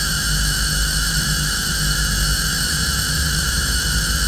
sound of two laptop power supplies (recorded with two superlux cardioid microphones, each touching the unit, gain cranked up.